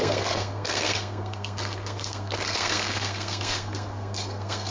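Plastic bag of model-kit parts crinkling and rustling as it is handled, in irregular bursts, heaviest in the first second and again around three seconds in.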